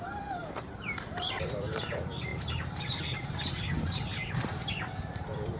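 Small birds chirping in rapid, repeated short calls over a steady low rumble.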